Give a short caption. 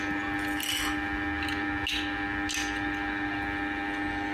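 Plastic Lego Duplo bricks and pieces clicking and clacking on a tiled floor as they are handled and pressed together, in irregular sharp clicks, over a steady hum.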